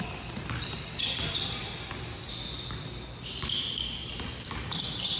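Basketball sneakers squeaking in short, high-pitched chirps on a hardwood court, with a basketball being dribbled.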